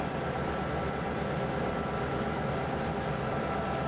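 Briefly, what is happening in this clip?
Diesel locomotive running close up, its engine a steady drone under wind and rail noise.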